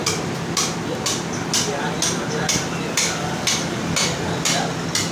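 Meat cleaver chopping into a goat carcass on a wooden chopping block, steady blows at about two chops a second.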